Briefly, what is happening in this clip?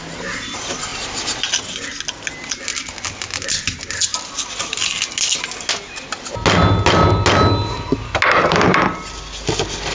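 Scraping, clicks and knocks of a steel screwdriver prying apart the rusted riveted handle of an old hawkbill folding pruning knife, with pieces breaking off.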